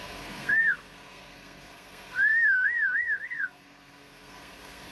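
A person whistling: one short whistled note about a second in, then a longer warbling whistle that wavers up and down about four times.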